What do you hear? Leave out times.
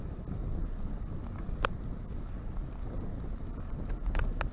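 Riding noise from a camera carried on a bicycle along an asphalt path: a steady low rumble of wind and tyres.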